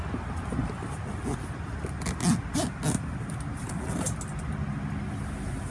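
Handling noises: rustling with scattered clicks and knocks, clustered near the start and around two and a half seconds in, over a steady low hum.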